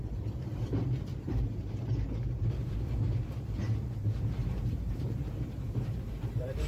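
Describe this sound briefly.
Haine-Saint-Pierre tank steam locomotive heard from its footplate while running, a steady low rumble with knocks and rattles.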